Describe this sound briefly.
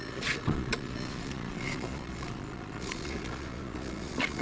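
A Volkswagen Eos's 2.0 TSI turbocharged four-cylinder idling steadily, with a few sharp clicks and knocks.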